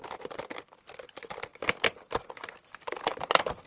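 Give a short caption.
Quick, irregular clicks, taps and rattles of the Roomba i3's plastic housing and parts being handled and fitted together by hand, coming in clusters with short silent gaps.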